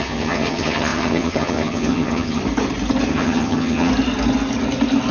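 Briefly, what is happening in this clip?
Water running steadily into a container.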